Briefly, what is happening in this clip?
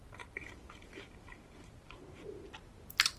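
Close-miked chewing of French fries, with small bites and wet mouth clicks in a steady run of short sounds.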